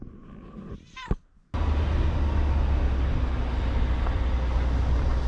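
A short animal call near the start, then, from an abrupt change about two seconds in, a loud steady rushing noise with a heavy low rumble.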